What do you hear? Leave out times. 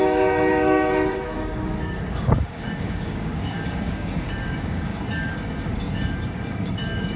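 Union Pacific diesel freight locomotive's multi-chime air horn sounding four blasts for a grade crossing.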